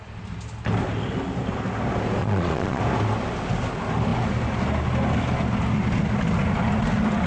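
A Ram 1500 pickup plowing snow as it drives closer: a steady rumble of engine and plow blade scraping snow off the pavement, slowly getting louder. A sharp knock about a second in is the loudest sound.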